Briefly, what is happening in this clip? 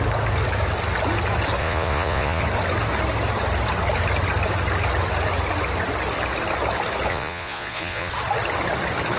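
Shallow, rocky mountain creek flowing steadily over stones.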